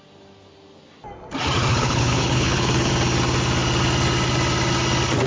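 Junior dragster's single-cylinder engine starting about a second in, catching almost at once and then running loud and steady at idle.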